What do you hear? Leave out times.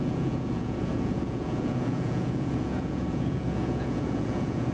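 Steady drone of propeller aircraft engines in flight, unchanging in pitch and level.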